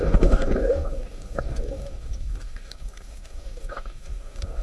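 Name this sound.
water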